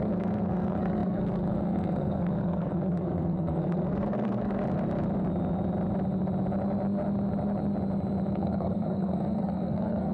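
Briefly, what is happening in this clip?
DJI F550 hexacopter's brushless motors and propellers whirring in flight, heard close up from the camera on its frame: a steady buzzing hum whose pitch shifts slightly a few times as the throttle changes, with a faint high motor whine above it.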